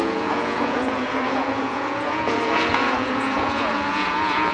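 GT3 race car engines at speed, several at once, their pitch climbing slowly as they accelerate, with a brief dip in pitch shortly after the start and another near the end.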